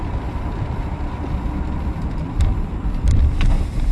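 Road and engine rumble of a moving car heard from its dashboard camera, with several sharp clicks and heavy low thumps in the second half.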